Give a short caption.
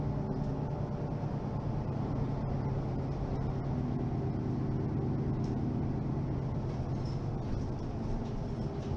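Mercedes-Benz Citaro G articulated bus engine idling steadily while the bus stands at the stop.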